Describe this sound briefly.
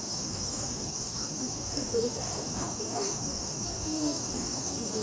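Steady high-pitched drone of a summer insect chorus.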